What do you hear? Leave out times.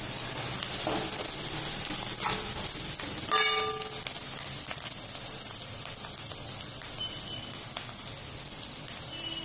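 Onions and spices sizzling in hot oil in a kadhai while a metal spoon stirs and scrapes them.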